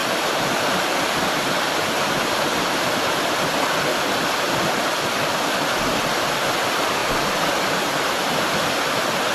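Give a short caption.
Shallow stream rushing over rocks in small rapids, with a steady, even sound of splashing water.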